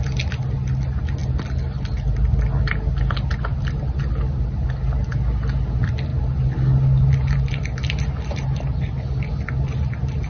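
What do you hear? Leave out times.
A domestic cat chewing food from a plate: a steady run of small clicks as it eats.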